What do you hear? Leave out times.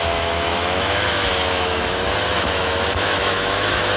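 A distant motor humming steadily, its pitch slowly wavering up and down, over a background hiss.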